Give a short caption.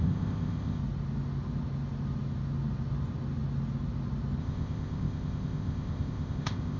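Dry cornstarch crunched between the teeth.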